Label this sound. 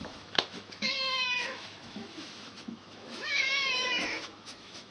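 cat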